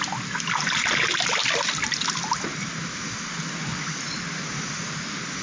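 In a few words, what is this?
jungle ambience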